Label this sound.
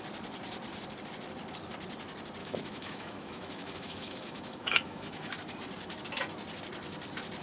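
spray can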